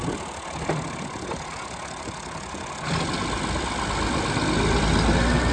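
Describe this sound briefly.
1983 Massey Ferguson 2620 tractor's six-cylinder Perkins diesel engine being driven, its pitch rising and falling several times.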